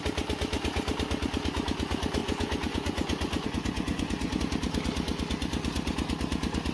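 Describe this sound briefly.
Walk-behind tractor's diesel engine chugging steadily and loud with a fast, even beat.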